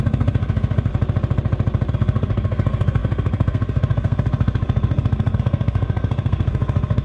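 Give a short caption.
Lanz Bulldog tractor's single-cylinder two-stroke engine running steadily under load while pulling a two-furrow plough.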